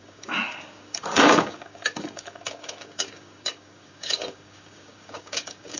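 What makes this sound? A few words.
hand tools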